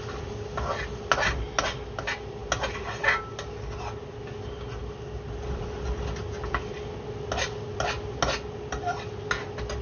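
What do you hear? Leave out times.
A wooden spoon stirring and scraping through a simmering cream curry sauce in a metal frying pan, over a soft sizzle.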